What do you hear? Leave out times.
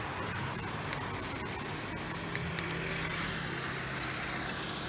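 Road traffic going by on a town street.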